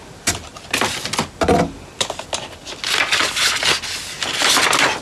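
Paper and sticker sheets being handled, rustling and crinkling in short, irregular bursts that start about half a second in.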